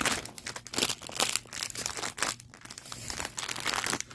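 Crinkly wrapping being crumpled and pulled open by hand: a dense, irregular crackling that comes and goes in short runs.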